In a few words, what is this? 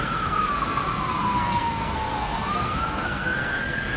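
siren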